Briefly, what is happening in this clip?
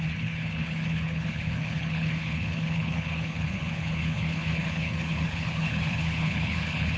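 Massey Ferguson 9980 self-propelled windrower running steadily as it cuts Sudan grass, with a constant engine drone and a higher whine over it. It grows louder as the machine passes close.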